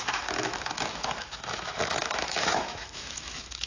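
Thin plastic carry-out bag crinkling and rustling as it is handled, with a styrofoam clamshell takeout box pulled from it and its lid opened. The crackling is sharpest about two and a half seconds in and thins out near the end.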